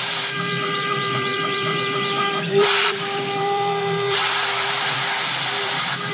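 The CNC router's 1.5 kW air-cooled spindle runs with a steady whine, broken by loud hissing bursts of cutting noise as the bit works the circuit board. Two short bursts come at the start and about three seconds in, and a longer one lasts nearly two seconds.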